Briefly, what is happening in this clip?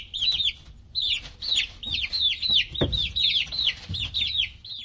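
A brood of chicks peeping nonstop, many short, high, downward-sliding peeps overlapping one another, over a low rumble.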